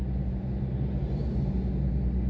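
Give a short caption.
Motor vehicle engines idling in stopped road traffic, heard from inside a car.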